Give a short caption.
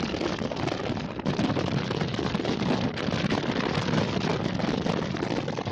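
Steady wind rushing and buffeting over the microphone, with the low rumble of a moving vehicle underneath.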